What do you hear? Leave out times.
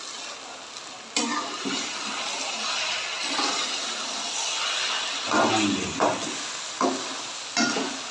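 Cabbage and peas frying on high heat in an aluminium pot with a steady sizzle.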